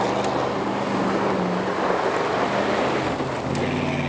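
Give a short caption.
1995 Chevy Tahoe 4x4 on 35-inch mud-terrain tires accelerating hard across loose dirt, the engine revving with its pitch climbing and dropping several times as it pulls through the gears, over the rush of tires on dirt and gravel.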